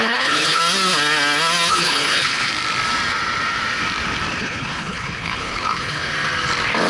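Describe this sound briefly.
Dirt bike engine ridden hard, its pitch climbing as it revs and dropping back again and again as it shifts and comes off the throttle, with a couple of short easings of the throttle along the way.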